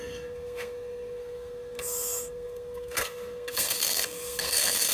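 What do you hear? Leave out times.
MIG welding arc on steel channel.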